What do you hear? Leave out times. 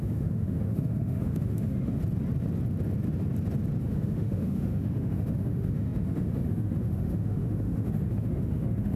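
Jet airliner at takeoff power, heard from inside the cabin over the wing: a steady, deep rumble of engines and runway through the takeoff roll and lift-off.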